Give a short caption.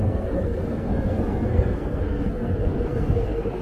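Seoul subway train running: a steady low rumble with a faint steady hum.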